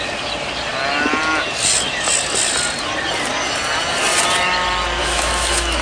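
Cattle mooing faintly, several separate calls in a row.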